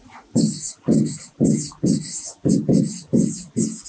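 A pen scratching across a writing board in a series of short strokes, about two a second, as handwritten words are written out. The strokes are faint and begin about half a second in.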